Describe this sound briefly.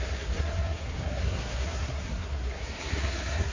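Wind buffeting the microphone in a steady low rumble, with a faint thin steady hum above it.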